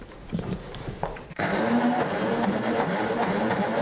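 OmniBlend V high-power blender fitted with its lid, then switching on about one and a half seconds in and running steadily, grinding a thick, fairly dry lutenitsa paste worked down with the tamper. A few small clicks of the lid and jar come before it starts.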